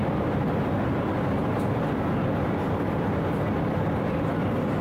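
Airliner cabin noise in flight: the steady, even rush of the engines and airflow.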